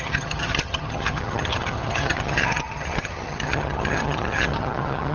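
A hand-held battery terminal cleaning tool scraping and twisting inside a battery cable clamp, a scratchy rasp broken by many small irregular clicks. The inside of the clamp is dull and is being scraped to bare, shiny metal for a good connection.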